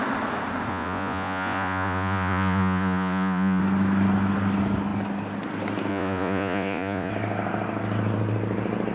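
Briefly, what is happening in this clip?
Scania R560's V8 diesel pulling away under load with a deep, steady engine note.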